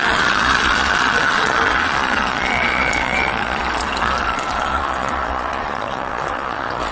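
Small garden-pond fountain splashing steadily, growing fainter over the seconds, over a low wind rumble, with a few faint chirps.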